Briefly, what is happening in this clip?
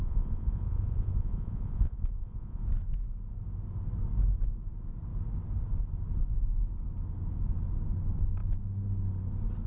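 Mercedes-Benz C63 AMG (W204) 6.2-litre V8 heard from inside the cabin. It idles steadily.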